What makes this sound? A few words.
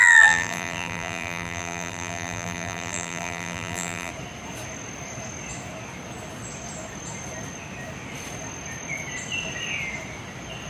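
junglefowl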